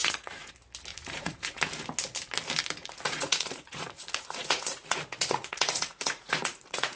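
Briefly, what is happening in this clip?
Glossy slime being kneaded, folded and stretched by hand, with a dense, irregular run of small crackles and pops.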